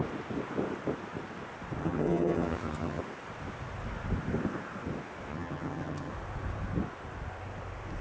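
Gusts of wind buffeting the microphone, the strongest about two seconds in, over the low steady drone of a distant CN diesel freight train.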